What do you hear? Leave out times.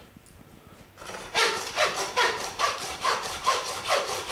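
Butcher's hand bone saw cutting across the rib bones of a rack of ram. A few slow marking strokes come first.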